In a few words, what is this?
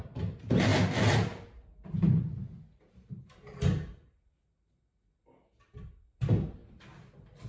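cordless drill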